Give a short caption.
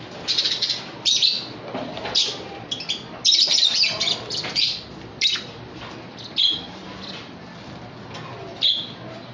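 Lovebirds calling: short, shrill chirps and screeches in scattered bursts.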